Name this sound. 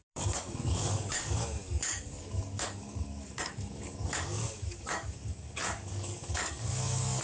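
hammer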